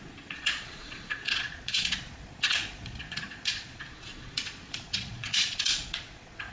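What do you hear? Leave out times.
Irregular light clicks and knocks of 3D-printed plastic toy parts being handled and fitted together by hand, with a few sharper taps among them.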